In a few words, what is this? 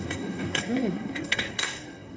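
cutlery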